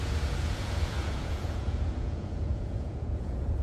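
A small hand tool scraping excess slip from the joint where a freshly attached handle meets a clay cup: a soft, even scratchy hiss that thins out about halfway through, over a steady low room rumble.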